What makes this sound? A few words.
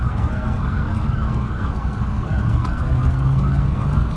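siren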